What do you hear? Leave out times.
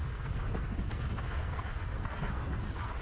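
Wind buffeting the camera microphone on a mountain bike descending a dry, stony dirt trail, with tyres crunching over loose stones and the bike rattling and clicking over bumps.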